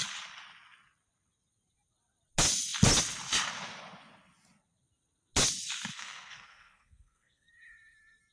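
Rifle shots at hogs: a quick run of three shots about half a second apart, then one more about two seconds later, each followed by a long rolling echo.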